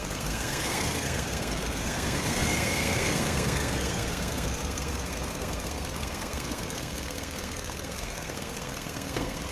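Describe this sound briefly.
Engine running steadily.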